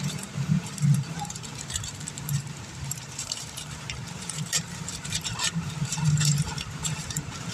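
A plastic mailer parcel being handled and torn open by hand: scattered small clicks and rustles over a steady low hum.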